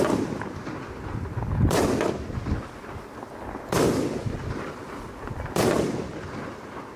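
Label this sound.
firework cake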